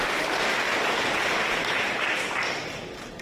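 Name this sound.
applause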